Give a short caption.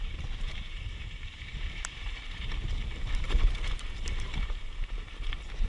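Mountain bike riding over a rough dirt trail: a low rumble of wind on the microphone with tyre noise and frequent short rattles and clicks from the bike over bumps.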